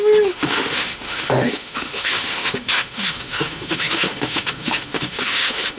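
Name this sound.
scuffle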